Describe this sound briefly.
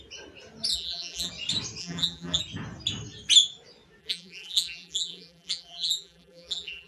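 Young green parakeet chicks chirping over and over in short, high calls while held in the hand.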